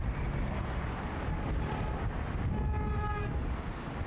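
Steady rumble of wind and road noise heard from inside a moving vehicle. One vehicle horn toot, held for under a second, sounds about two and a half seconds in.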